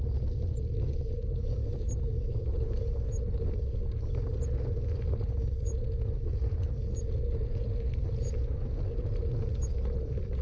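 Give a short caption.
Wind rumbling steadily on the microphone of a camera riding along on a bicycle.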